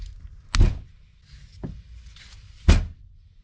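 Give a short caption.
Scattered light clicks and knocks of a small steel pick and the steel piston of a backhoe hydraulic cylinder as the old seals are pried off.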